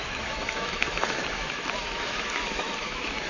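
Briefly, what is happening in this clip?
Mountain bike riding over a dirt singletrack: a steady rush of tyre, wind and bike rattle.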